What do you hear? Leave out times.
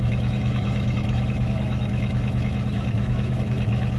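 Ford Mustang Mach 1's V8 engine idling steadily.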